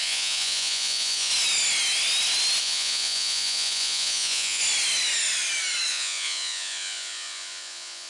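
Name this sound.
shop vac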